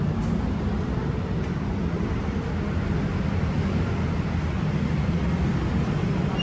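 City street ambience: a steady low rumble of road traffic, with no single event standing out.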